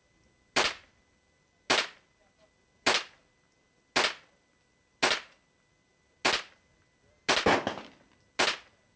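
Rifle shots fired in steady succession, about a dozen in all at roughly one a second, with two shots close together about seven and a half seconds in. Each report fades out quickly.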